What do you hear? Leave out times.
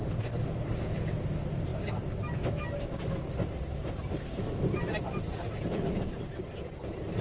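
Keihan 8000 series electric train running, heard from inside the front car and played back sped up: a steady rumble from the wheels and track, with a faint gliding whine and scattered clicks.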